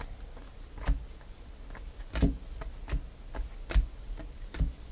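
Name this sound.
trading cards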